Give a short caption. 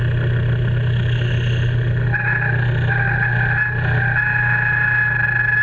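Metal lathe running steadily with an even low hum, its spindle turning the workpiece.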